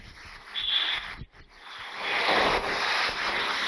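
Marker pen rubbing and scratching across a whiteboard as equations are written, with a brief high squeak about a second in and steadier, louder strokes in the second half.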